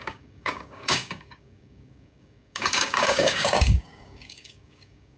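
Plastic clicking and rattling from a Tomica rotating parking garage toy's spinning platform and spiral screw mechanism: a few sharp clicks at first, then about a second of dense clattering that ends in a low thump.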